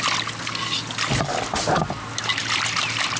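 Hands washing fish in water inside a clay pot: irregular splashing and sloshing as the fish are rubbed and turned, with a few heavier splashes around the middle.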